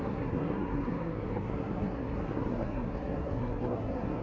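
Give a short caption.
Running noise inside a moving passenger train carriage: a steady rumble and hiss of wheels on the rails.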